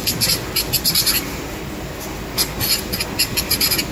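A marker writing block letters on a sheet of paper on a board: faint, short strokes in quick, irregular succession.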